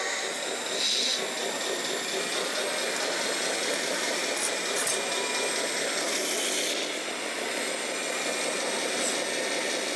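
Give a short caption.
Radio-controlled hydraulic excavator working, its pump giving a steady whirring run with a faint high whine as the arm digs gravel and swings to load a tipper truck.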